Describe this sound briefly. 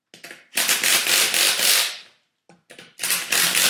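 Hand ratchet wrench clicking in rapid runs as lug nuts are run down onto the wheel studs.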